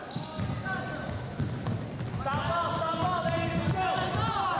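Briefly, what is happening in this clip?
Basketball game sounds in a gym: many voices of players and spectators calling out over one another.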